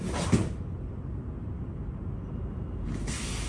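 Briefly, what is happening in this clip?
Karate gi snapping and swishing as a kata's strikes and blocks are thrown, in quick groups of two or three sharp cracks.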